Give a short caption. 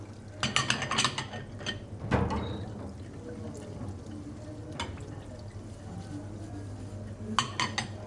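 Dishes being washed at a kitchen sink: water splashing.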